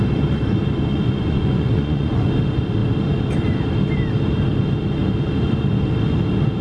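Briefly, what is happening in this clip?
Boeing 777 cabin noise beside the wing.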